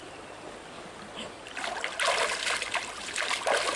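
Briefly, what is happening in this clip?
Water splashing in irregular bursts over a steady low trickle.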